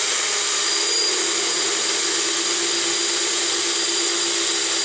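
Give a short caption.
9x20 benchtop CNC lathe running, its boring tool cutting inside the bore of a metal bearing adapter: a steady machine hum under a constant hiss.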